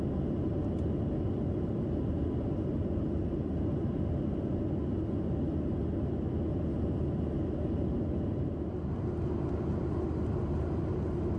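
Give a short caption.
Steady cabin noise of a Boeing 737-800 in flight, heard inside the cabin from a window seat: the CFM56 engines' hum and the rush of air over the fuselage.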